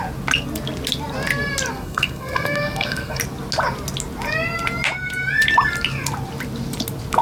Gouttes d'eau dans la grotte, des enfants discutent autour.
Tech Note : Sony PCM-M10 internal microphones.